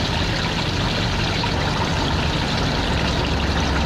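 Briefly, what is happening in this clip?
Water from a small garden pond waterfall pouring and trickling steadily into the pond.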